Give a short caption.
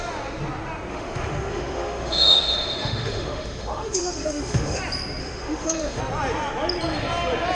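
Basketball game sounds in a large echoing gym: a ball bouncing on the hardwood floor, sneakers squeaking in short high chirps many times, and players and spectators calling out.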